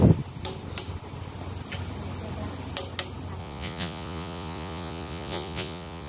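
Socket wrench clicking as it is worked on the cylinder head bolts of a Toyota 1DZ diesel engine: about eight sharp clicks at irregular intervals, several in quick pairs, over a steady low hum. A low thump comes right at the start.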